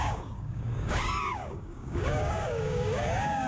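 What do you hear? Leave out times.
Brushless motors and propellers of a 5-inch FPV quadcopter whining, the pitch rising and falling with the throttle.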